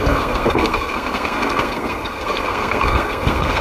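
Water from an animal-driven pump gushing out of a plastic discharge pipe and splashing onto wet ground: a steady rushing noise.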